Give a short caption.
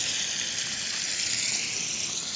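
Pork slices sizzling in hot fat in a small stainless-steel frying pan.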